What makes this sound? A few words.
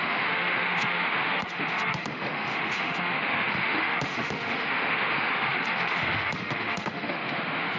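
fireworks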